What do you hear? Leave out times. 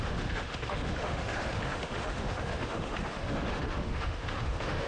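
Wind noise on the microphone of a camera carried at running pace, with the patter of many runners' footsteps on a tarmac path.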